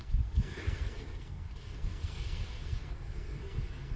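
Wind buffeting a phone microphone outdoors: a low, uneven rumble with a faint hiss.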